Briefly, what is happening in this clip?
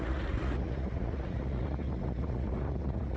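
Riding on a motorcycle taxi: the motorbike engine running under heavy wind rumble on the microphone.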